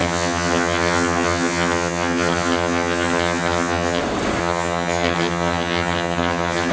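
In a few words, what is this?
freight train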